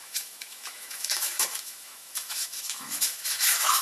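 Cardboard packaging and a nylon stuff sack rustling and scraping as the packed heat-reflective bivvy bag is slid out of its card sleeve, with a few sharp clicks, the loudest just before the end.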